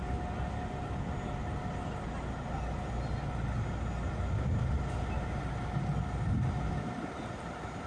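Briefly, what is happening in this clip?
Fire engine's diesel engine running at the firehouse door.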